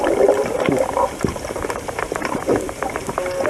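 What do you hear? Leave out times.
Water heard underwater through a camera housing.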